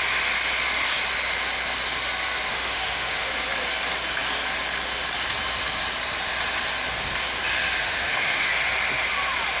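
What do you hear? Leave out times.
Baldwin 2-8-0 steam locomotive hissing steam as it moves slowly.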